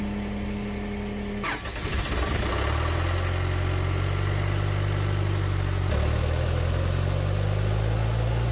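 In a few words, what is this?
truck engine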